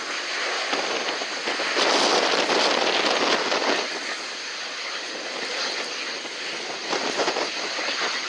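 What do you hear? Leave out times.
Strong wind gusting across the microphone, rushing in waves, over the steady engine noise of an Airbus A380 taxiing at low thrust.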